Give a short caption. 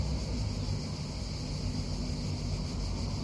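Cicadas droning steadily in a high continuous band over the soft rush of a babbling stream.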